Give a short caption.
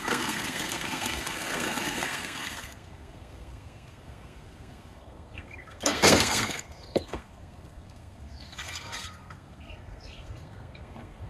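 Water in a large aluminium stockpot of crawfish-boil broth sloshing and pouring in several bursts.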